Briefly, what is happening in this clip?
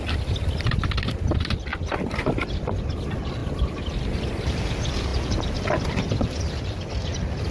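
Hammer driving nails into a marine plywood drawer box, in bursts of rapid strikes separated by pauses, with lighter knocks of the plywood panels being handled.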